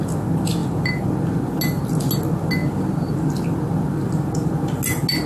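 Scattered light clicks and clinks of a metal fork and fingers against ceramic plates and a bowl, with two sharper clinks near the end.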